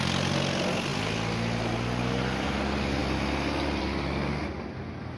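Mahindra Arjun Ultra-1 555 DI tractor's diesel engine running steadily close by while hauling a loaded soil trolley, its pitch shifting slightly about half a second in and the sound dropping a little near the end.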